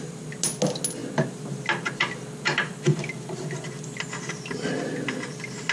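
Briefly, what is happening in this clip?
Irregular small metallic clicks and clinks of an L-shaped Torx key working a transmission pan bolt, coming in a few short clusters.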